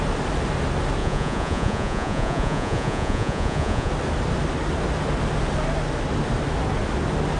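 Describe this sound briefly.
Loud, steady rushing of wind and churning propeller wake off the stern of the SS Badger carferry under way, over a steady low hum from the ship's machinery.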